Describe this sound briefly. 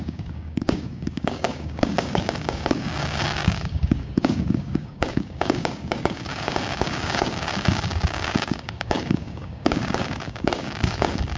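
Aerial fireworks launching and bursting in quick succession: a continuous run of sharp bangs over a crackling haze.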